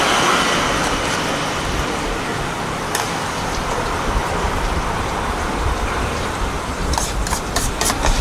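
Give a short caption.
Steady street background noise with a few sharp clicks and taps.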